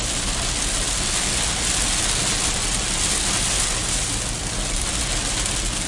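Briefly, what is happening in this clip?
Heard from inside a vehicle's cabin while driving in rain: a steady low engine and road rumble under the hiss of rain on the windshield and roof.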